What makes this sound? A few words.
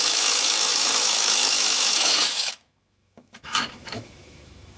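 impact wrench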